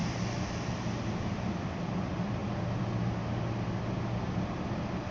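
Meitetsu Tokoname Line electric train running, a steady rumble of running noise with a low, even hum.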